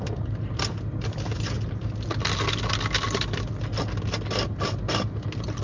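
Light, scattered clicking and rattling over a steady low hum inside a car.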